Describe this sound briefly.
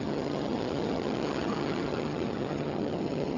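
Ocean surf breaking and washing up the beach: a steady, even rush of water with no distinct events.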